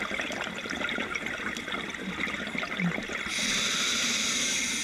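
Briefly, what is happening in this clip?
A scuba diver breathing through a regulator underwater: three long hisses as air is drawn through the demand valve, alternating with the bubbling and gurgling of exhaled air rising away.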